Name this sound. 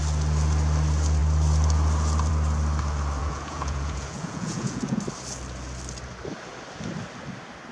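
shingle crunching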